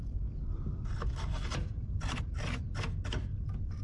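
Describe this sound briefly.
Metal and plastic clicks, knocks and scrapes from hands and a tool working inside a residential breaker panel.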